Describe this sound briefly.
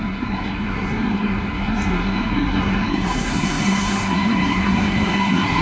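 Adelaide 3000/3100-class diesel railcar drawing into the platform.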